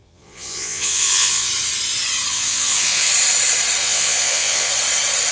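Water supply turned on to a float-valve automatic dog waterer: water hisses through the hose and valve, swelling from about half a second in to a steady hiss within a second.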